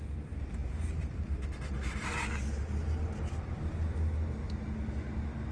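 A steady low rumble, with the brief papery rustle of a magazine page being turned about two seconds in.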